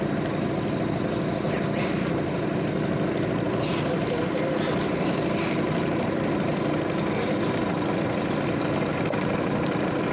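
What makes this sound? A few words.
engine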